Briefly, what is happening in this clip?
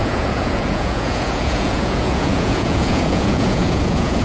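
Ocean surf breaking on a sandy beach, a steady rushing wash of noise.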